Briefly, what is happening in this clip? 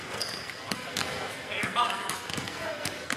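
Basketballs bouncing on a gym's wooden court, the thuds echoing in the large hall, with indistinct voices.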